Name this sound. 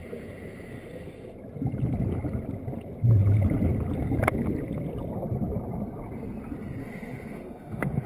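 underwater bubbles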